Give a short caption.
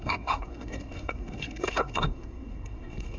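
Plastic pipe, fittings and a repair coupling knocking and clicking as they are handled and slid together: a string of sharp separate clicks and clunks at irregular intervals, over a low steady rumble.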